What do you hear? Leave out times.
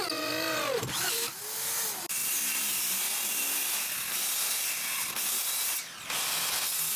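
Electric drill in a drill stand boring into a plywood plank with a large round bit, its motor pitch wavering up and down as the bit bites and eases off.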